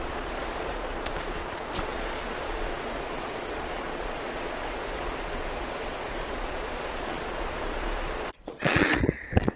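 Steady, even rushing outdoor noise that cuts off abruptly about eight and a half seconds in, followed by a few brief, louder bursts.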